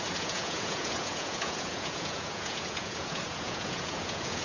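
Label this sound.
rain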